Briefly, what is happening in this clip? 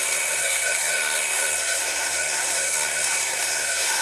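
Hilti TE 6-A22 cordless rotary hammer drilling into solid concrete, running steadily at full speed.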